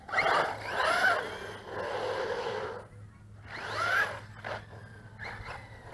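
JLB Racing 21101 RC truggy's brushless motor whining in three throttle bursts, its pitch rising and falling, with tyre noise on concrete.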